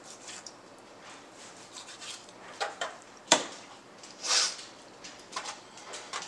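Kitchen knife tapping and scraping on a plastic cutting board while trimming fat off a deer heart: scattered soft clicks, the sharpest about three and a half seconds in, and a short scrape about a second later.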